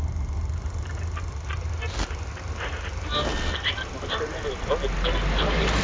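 A steady low rumble under a general noise, with indistinct voices and a single sharp click about two seconds in.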